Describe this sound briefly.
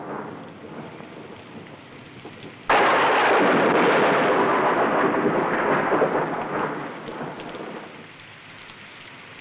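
Thunderstorm.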